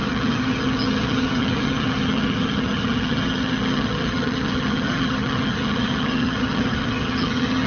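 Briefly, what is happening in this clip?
Steady mechanical hum holding one constant low pitch, with no rise, fall or break.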